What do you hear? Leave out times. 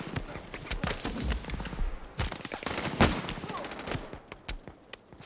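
Battle gunfire: scattered rifle shots mixed with bursts of machine-gun fire, ending in a fast, even burst of automatic fire.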